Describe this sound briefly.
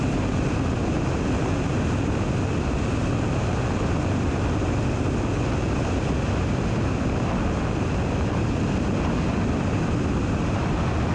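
BMW E30 drift car's M20 straight-six running steadily at speed down a straight, with heavy wind rush over the hood-mounted microphone.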